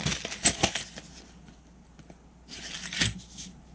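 A plastic-and-card fishing lure package being handled, crinkling with sharp clicks, in two bouts: through the first second and again around three seconds in.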